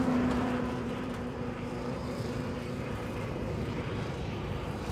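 A truck going past on the highway, its engine drone loudest at first and fading away over the first few seconds, with wind rumbling on the microphone.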